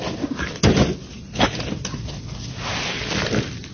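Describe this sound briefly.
Flattened cardboard boxes and a paper bag being handled and folded: rustling and crumpling, with a few sharp knocks and slaps.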